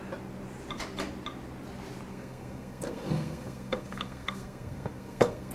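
Scattered metallic clicks and clinks of tools and small parts being handled on a worktable, with the loudest a sharp knock a little after halfway, over a steady low hum.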